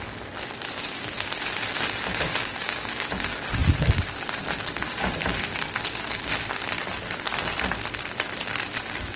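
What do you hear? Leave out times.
Fried rice sizzling and crackling in a nonstick frying pan as it is stirred and tossed with a wooden spatula, with a few knocks of the spatula against the pan.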